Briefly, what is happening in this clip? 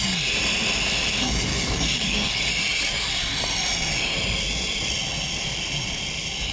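Zip line trolley's pulleys running along a steel cable with a steady rush of wind over the camera's microphone.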